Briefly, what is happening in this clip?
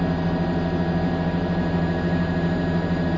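Steady mechanical hum made of several constant tones over a noisy haze, unchanging throughout.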